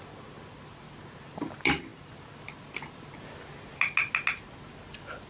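Small objects handled on a wooden desk: one sharp knock about one and a half seconds in, a few faint ticks, then four quick clicks in a row a little later.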